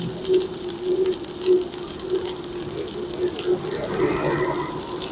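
Stick (MMA) welding arc from a Protech MK250 inverter welder burning a 3.2 mm electrode at about 160 A: a steady crackling sizzle over a constant hum, without surging, the sign of a stable arc.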